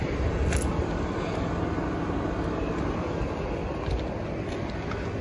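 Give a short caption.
Steady outdoor background rumble and hiss, with a couple of faint clicks.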